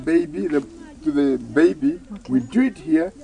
Kunene, Namibia - Himba chief long interwiew
I was in Namibia, the Kunene Region, camping with a group of 9 people from different countries. Here you can listen to our official meeting with the chief of an Himba Village, close to the Opuwo city. Our Himba guide translates for us chief's questions and gives him back our answers and our questions. The Himba chief was very curious to know how could 10 people from different places meet to be there all together. He was also curious about our countries, how far they were (in walking days!). He could not imagine people non having any children, or man having just one wife... His second wife joined us and you will hear us greeting her saying "Moro!" which means hallo in Himba.
You can hear our guide explaining in details how the chief id dressed, the special giraffe-leather shoes he has, etc. Then he shows us the way the woman are dressed and coloured with the special mix of Ocra anf animal fat, which is typical of the Himba women.